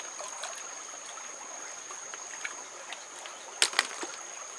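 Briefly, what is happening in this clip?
Shallow stream trickling over stones, with a steady high tone over it. Now and then come sharp clicks and small splashes as stream snails are picked from the water and set down.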